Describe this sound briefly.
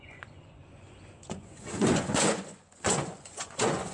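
A series of about six heavy knocks and thumps as a smashed CRT television's plastic cabinet tumbles over on the ground.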